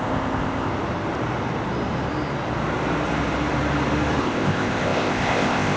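City street traffic: a steady rumble of passing cars, growing slowly louder toward the end as a vehicle draws near.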